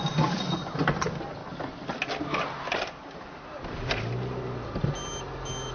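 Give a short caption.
Car interior noise picked up by a dashcam: a steady hum of engine and road with a few sharp clicks and rattles.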